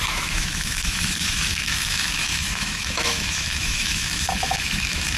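Wiener sausages sizzling in a pan over wood campfire coals, with small crackles throughout. A few light taps near the middle come as soup is ladled from a pot into a bowl.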